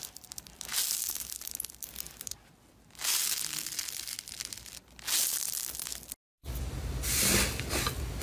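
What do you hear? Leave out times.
Crunchy honeycomb slime squeezed between fingers, crackling in separate bursts.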